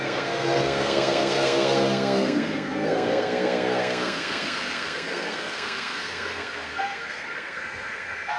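A motor vehicle's engine passing close by on the street, loudest about one and a half seconds in, its pitch dipping and rising again around two and a half seconds in before fading into steady traffic noise.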